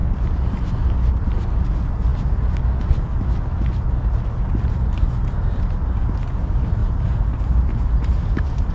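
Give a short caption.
Running footsteps on a paved path in a steady rhythm of footfalls, over a steady low rumble of wind on the microphone.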